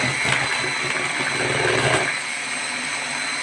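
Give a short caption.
Electric hand mixer whisking eggs and sugar in a stainless steel bowl: a steady motor whine with the beaters churning through the batter.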